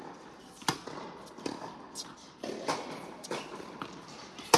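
Tennis rally in a large indoor tennis hall: sharp racket-on-ball hits and ball bounces on the hard court. A strong hit comes about a second in, with softer knocks between, and the loudest strike, a forehand close by, comes near the end.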